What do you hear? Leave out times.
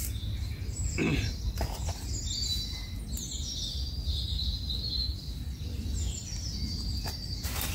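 Birds chirping faintly over a steady low rumble, with a few knocks from kit being handled.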